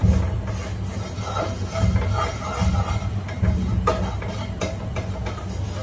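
Wooden spatula stirring and scraping ghee and flour frying in a pan on a gas stove, in repeated strokes with a low rumble that swells about once a second, and a couple of sharp taps about four seconds in.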